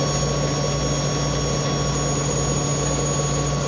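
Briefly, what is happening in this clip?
Fishing vessel's diesel machinery running steadily: a low, evenly pulsing throb with a strong steady hum and a thin high whine above it.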